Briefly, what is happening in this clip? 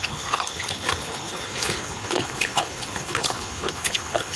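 Someone eating: chewing, with a spoon clicking and scraping in a metal pot, in scattered irregular small clicks.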